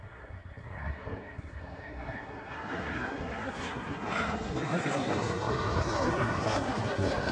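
A jet aircraft flies low overhead, its engine noise growing steadily louder into a rushing roar, with a sweeping, phasing tone as it passes.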